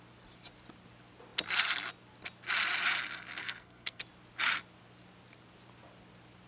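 A few short scraping, rustling handling noises with sharp clicks between them, the longest lasting about a second, all between about one and a half and five seconds in.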